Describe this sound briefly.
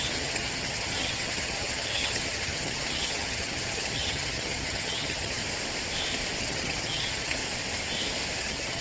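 Steady gentle rain falling, an even hiss with no single drops standing out.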